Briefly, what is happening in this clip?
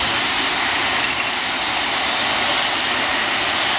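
Jet airliner engines, loud and steady.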